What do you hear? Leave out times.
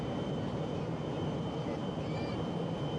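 Jet airliner cabin noise during the climb after takeoff, heard from a window seat beside the engine: the jet engines and rushing air make a steady, dense rumble, with a thin, high, steady whine over it.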